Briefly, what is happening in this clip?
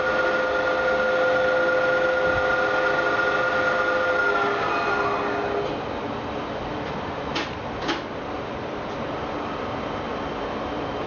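A 2001 LG-Otis geared traction elevator machine makes a trip.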